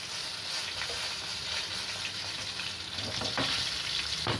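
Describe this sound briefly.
Breaded chicken pieces sizzling as they fry in hot oil in a wok: a steady crackling hiss that grows louder over the last part.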